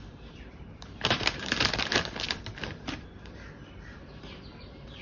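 Crisp potato chips being bitten and crunched, a burst of rapid crackling for about two seconds starting a second in, then a few scattered crunches.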